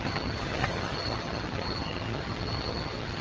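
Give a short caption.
Steady rush of a jungle river and waterfall at night.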